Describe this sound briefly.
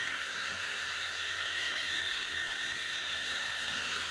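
VEVOR cordless battery power washer running, its small electric pump giving a steady whine while the spray hisses.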